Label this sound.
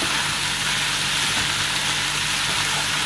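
frying pan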